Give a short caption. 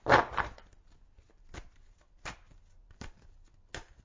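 A deck of tarot cards being shuffled by hand.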